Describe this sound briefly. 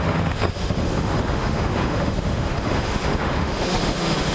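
DJI Phantom quadcopter's motors and propellers whirring in flight, heard close up from the camera it carries, over a steady rushing noise.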